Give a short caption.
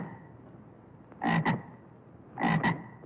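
A frog croaking.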